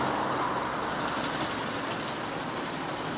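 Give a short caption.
Passing road traffic.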